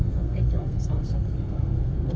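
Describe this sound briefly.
Car cabin noise while driving on a wet road: a steady low rumble of engine and tyres, with faint scattered ticks above it.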